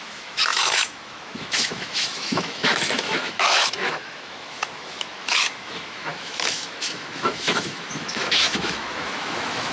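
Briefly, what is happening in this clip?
Steel bricklaying trowel scraping and tapping wet sand-and-cement mortar on concrete blocks: a run of short, irregular scrapes and knocks.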